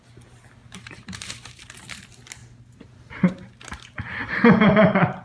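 Fun Dip candy packet crinkling as it is handled, with a man's voice near the end.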